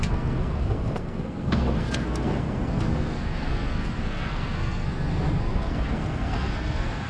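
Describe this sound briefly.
Wind buffeting the microphone over choppy water slapping around a small boat, with a few sharp ticks scattered through.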